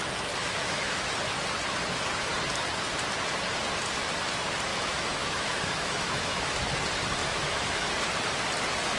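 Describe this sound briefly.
Steady rain falling: an even, unbroken hiss with no thunder or separate drops standing out.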